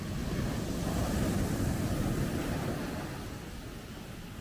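Sea surf breaking against rocks, a surge that swells about a second in and eases off toward the end.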